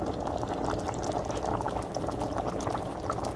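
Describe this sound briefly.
Pot of asaro, a tomato-based yam porridge, bubbling steadily as it cooks, with large bubbles popping in the thick sauce.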